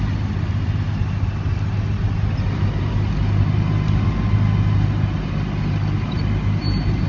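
Large modern farm tractor's diesel engine running steadily at an even speed as the tractor manoeuvres with its plough.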